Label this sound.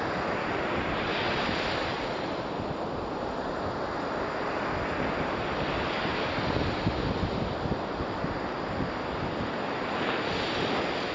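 ocean surf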